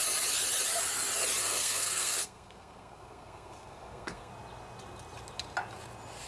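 Aerosol spray can hissing in a steady blast as cleaner is sprayed into an engine's open crankcase to flush out metal debris. It stops about two and a half seconds in, and two light clicks follow.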